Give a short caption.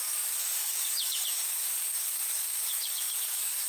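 Insects in a meadow: a steady high-pitched drone.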